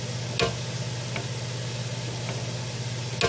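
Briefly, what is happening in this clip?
A steady low hum with about a dozen short, sharp clicks and knocks scattered through it, some single and some in quick pairs.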